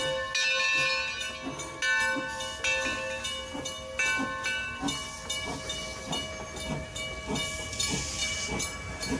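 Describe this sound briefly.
Steam locomotive whistle: a short blast.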